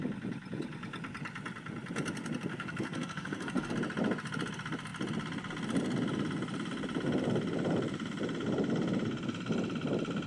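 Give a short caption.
Engine of a two-wheel hand tractor running steadily under load while it ploughs, with a constant drone and an even engine note throughout.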